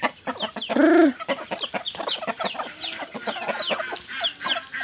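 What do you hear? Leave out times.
Free-range village chickens clucking as they peck at scattered grain, in many short, quick calls.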